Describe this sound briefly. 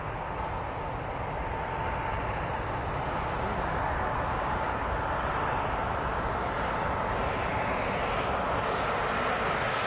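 Airbus A330-200 airliner on final approach, its two Rolls-Royce Trent 700 turbofans running at approach power: a loud, steady jet noise with a few thin tones that slowly drop in pitch as the aircraft passes.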